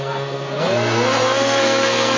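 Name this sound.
race car engines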